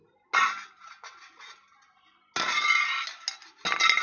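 Metal aerosol spray-paint cans knocked over by an axe, clattering and rolling on concrete. A sharp knock comes about half a second in. A rattling, ringing roll follows, about a second long, and a second, longer roll starts near the end.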